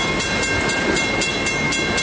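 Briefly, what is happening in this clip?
A diesel-hauled freight train approaches and passes.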